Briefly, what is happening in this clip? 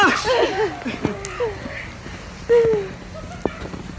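Several people laughing, squealing and shouting in play, high-pitched and in short bursts.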